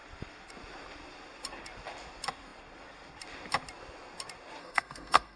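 Irregular sharp clicks and knocks as a motorcycle is moved by its rider into a stone passage and he gets off it, the loudest pair a little after five seconds in.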